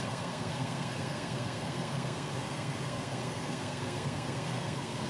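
Steady low hum with a hiss over it, a fan-like kitchen background noise with no distinct knocks or clatter.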